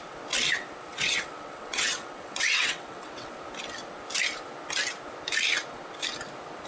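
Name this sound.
spatula scraping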